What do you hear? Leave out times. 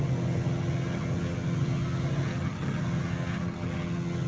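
Off-road 4x4 truck engines revving hard under load as the trucks churn through deep mud with spinning wheels.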